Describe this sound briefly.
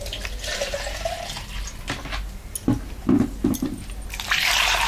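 Water sloshing and dripping as raw fish pieces are washed by hand in a steel bowl, with scattered knocks against the metal bowl.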